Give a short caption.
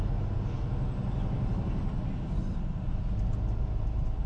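A truck's engine and road noise as it drives, a steady low drone that holds without a break.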